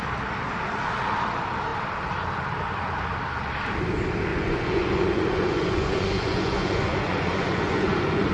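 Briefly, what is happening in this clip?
Road traffic passing close by: a truck and pickups towing horse trailers drive past, with engines running low and tyre noise on the road.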